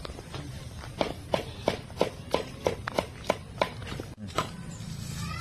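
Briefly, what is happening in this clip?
Machete chopping a bundle of leafy greens on a wooden stump block.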